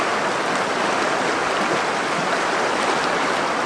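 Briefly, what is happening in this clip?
Shallow river running over rocks and pebbles: a steady rush of flowing water.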